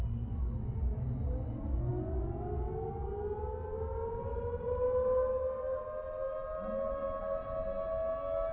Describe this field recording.
The water-dam siren is part of the daily life in Omkareshwar.